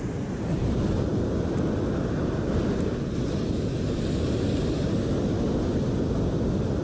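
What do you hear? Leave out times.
Wind buffeting the microphone with a steady rumble, over the wash of breaking surf.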